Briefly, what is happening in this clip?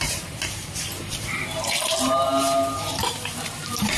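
A hand mixing gram flour with liquid into a thick batter in a stainless steel bowl: soft scraping and squishing, with scattered light clicks against the steel.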